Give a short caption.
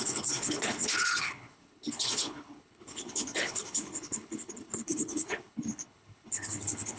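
Pencil scratching on paper in bursts of quick shading strokes, stopping and starting.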